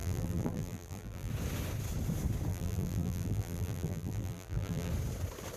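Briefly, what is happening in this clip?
Wind rushing over the microphone of a camera carried while snowboarding downhill, mixed with the scraping hiss of the snowboard sliding over snow. The level rises and dips as the speed and wind change.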